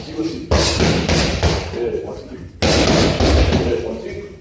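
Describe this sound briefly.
Boxing-gloved punches smacking against focus mitts over and over in quick combinations, each sharp smack trailing off in the echo of a large hall.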